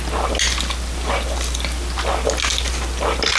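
A person sipping a soda through a straw from a paper cup, with quiet mouth clicks and swallows. A sharper click comes about half a second in and a louder cluster of mouth noises near the end.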